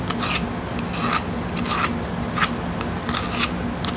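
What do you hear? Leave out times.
Sandpaper rubbed by hand over small hardwood toy truck bodies, in short scraping strokes.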